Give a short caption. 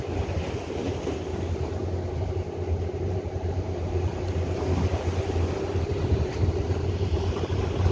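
Steady low engine hum with a constant drone underneath, over a background hiss.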